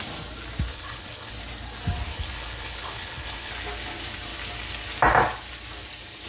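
Meat searing in a cast iron skillet: a steady sizzle, with a couple of light knocks and one brief, louder noise about five seconds in.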